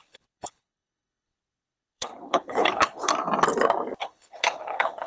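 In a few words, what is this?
marble run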